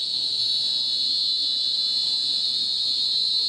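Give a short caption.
A cicada calling.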